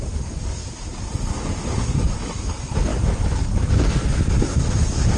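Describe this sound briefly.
Wind buffeting the microphone of a moving rider, a steady low rumble.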